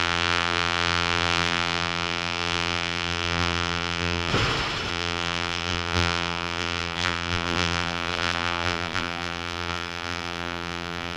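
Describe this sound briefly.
Big Thunder Mountain Railroad's mine-train roller coaster rolling along its track, a steady rushing rattle with scattered clanks and knocks.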